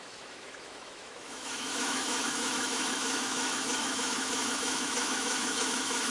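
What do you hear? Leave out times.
Electric mixer whipping cream in a metal bowl.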